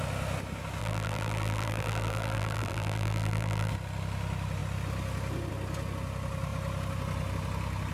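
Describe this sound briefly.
Massey Ferguson 245 tractor's Perkins three-cylinder diesel engine running steadily as the tractor is driven around.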